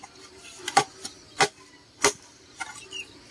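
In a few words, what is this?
machete chopping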